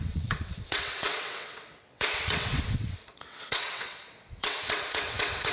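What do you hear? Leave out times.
A small hand hammer taps the steel pivot block and pin inside a cast iron stoker engine crankcase, knocking loose a pin that is rusted in place. The sharp, ringing metal taps come in short runs.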